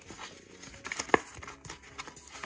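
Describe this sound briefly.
Hands handling a doll's cardboard box and plastic packaging: scattered light taps and clicks.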